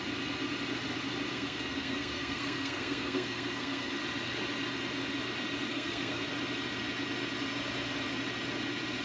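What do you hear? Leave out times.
Ramco horizontal metal-cutting band saw running with nothing in the vise.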